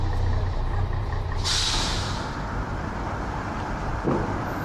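Big-city street traffic: a heavy vehicle idling with a low hum, then a sudden sharp hiss of air brakes releasing about two seconds in that fades within a second. A single knock comes near the end.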